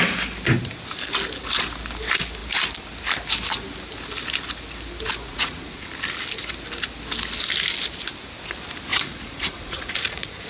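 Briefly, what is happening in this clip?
Glossy slime popping and clicking as fingers press into it and pull it out of a plastic compartment tray.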